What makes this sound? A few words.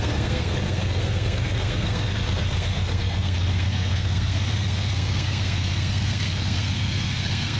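freight train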